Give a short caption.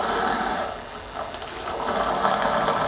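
Electric makeup brush spinner running, spinning a brush in its glass bowl to spin it clean and dry.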